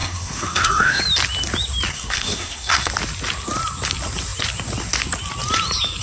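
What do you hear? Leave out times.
Footsteps on a dry dirt road, with birds calling in short, curving whistled notes again and again.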